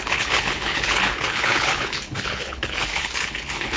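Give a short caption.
Plastic packaging of diamond painting kits crinkling and rustling as it is handled, with many small clicks and crackles throughout.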